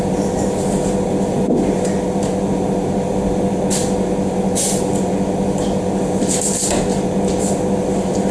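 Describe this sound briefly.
Steady mechanical hum in a small room.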